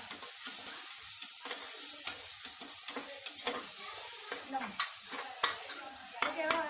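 Chopped tomatoes, onions and green chillies sizzling and frying in an aluminium pressure cooker while a perforated steel ladle stirs them, scraping and clicking against the pot. The sizzle starts just after the beginning, with sharp ladle clicks scattered throughout.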